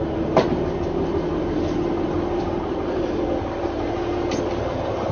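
Class 150 Sprinter diesel multiple unit's underfloor diesel engine idling, a steady hum with a held low tone, heard from inside the carriage. A sharp knock sounds about half a second in and a fainter click near the end.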